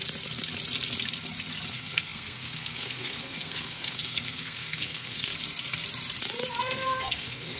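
Kitchen faucet running in a steady stream into the sink while hands rinse and squeeze a white cloth under the water.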